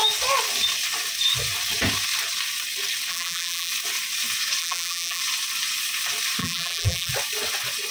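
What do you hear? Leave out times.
Garlic cloves and green chillies sizzling steadily in hot oil in a stainless steel kadai as they are stirred with a plastic slotted spoon, with a few dull knocks from the stirring.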